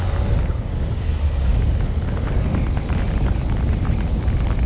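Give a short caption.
Car driving.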